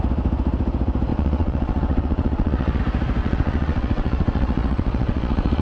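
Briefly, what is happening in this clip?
Motorcycle engine idling steadily, heard from the rider's seat while queued in slow traffic.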